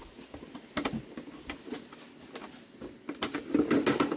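Plastic shroud of an old John Deere pressure washer being handled and fitted back onto its base: scattered light clicks and knocks of plastic, with a cluster of louder knocks near the end.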